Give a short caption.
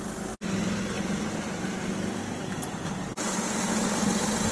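Citroën C3's 1.2-litre three-cylinder PureTech petrol engine running at low revs as the car moves slowly on a gravel track, giving a steady low hum.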